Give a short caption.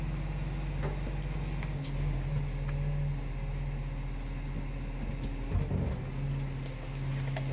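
Garbage truck's diesel engine running steadily while its rear-loader compactor crushes bags of diapers in the hopper.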